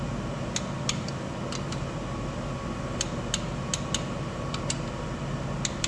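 Torque wrench ratcheting on the engine's blower bolts: scattered sharp single clicks, one to two a second, as the bolts are torqued down. A steady low hum runs underneath.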